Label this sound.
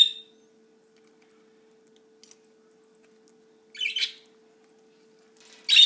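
budgie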